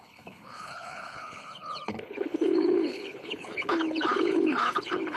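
A held whistle-like tone for about a second and a half, cut off by a sharp click, then poultry calling over and over in a run of short nasal calls.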